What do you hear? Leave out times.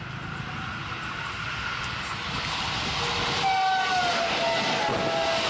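AGE-30 diesel-electric locomotive and passenger train approaching and passing at speed.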